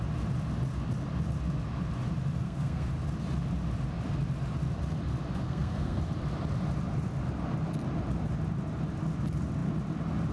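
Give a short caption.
Steady low rumble of an MBTA commuter rail train running along the track, heard from inside the passenger coach.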